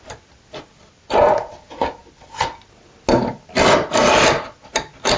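Hand router plane's blade scraping across a wooden tenon cheek in a series of short strokes, with a longer one about four seconds in: it is shaving off high spots to bring the tenon to its finished thickness.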